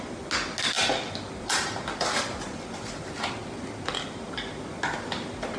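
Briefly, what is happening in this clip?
A new plastic-lidded spice jar being opened and shaken: irregular light clicks and taps, with seasoning rattling in the jar.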